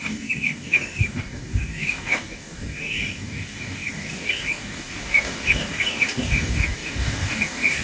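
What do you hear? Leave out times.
Young peafowl chicks peeping in a continuous stream of short, rapid, high notes.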